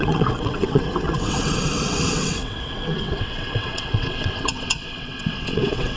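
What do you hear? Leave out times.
Scuba regulator breathing underwater.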